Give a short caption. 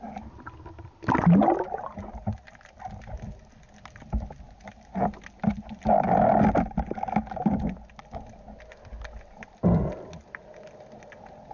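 Muffled underwater knocks, thuds and water noise heard through a diving camera's housing as a spearfisher moves with a speargun. The sounds come in uneven bursts.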